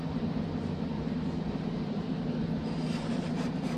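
Steady low mechanical hum of running workshop equipment, with faint scratchy handling sounds near the end.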